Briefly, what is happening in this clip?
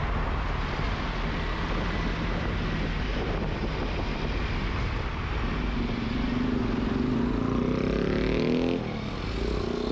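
Motorcycle engine running while riding, with wind rushing over the microphone.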